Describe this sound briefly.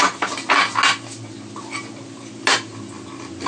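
Pliers clinking and scraping against a nut and the aluminium housing of an LED flood light as the nut is tightened: scattered sharp metal clicks and taps.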